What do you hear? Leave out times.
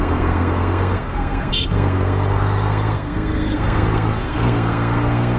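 Motorcycle with a modified exhaust running on the road, its engine note climbing as it accelerates and dropping back at each gear change.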